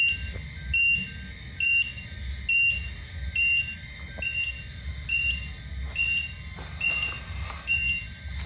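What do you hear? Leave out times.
RC Volvo FH16 truck's sound module sounding its reversing beeper.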